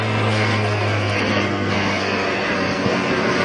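Aircraft engines running close by: a steady low drone over a broad rush of engine noise, the low hum dropping away suddenly near the end.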